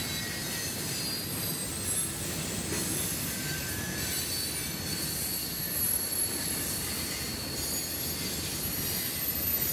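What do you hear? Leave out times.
Freight cars rolling past close by: a steady rumble of steel wheels on rail, with a thin high-pitched squeal from the wheels running through it.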